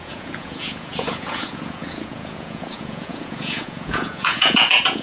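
Kitten purring close to the microphone, a faint low steady rumble. About four and a half seconds in comes a quick run of loud clicks and rustles.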